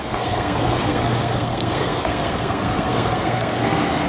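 Steady rush of wind and rolling noise from riding a bicycle, heard on a body-mounted microphone, with a faint steady hum underneath and two sharp clicks, one about halfway through and one near the end.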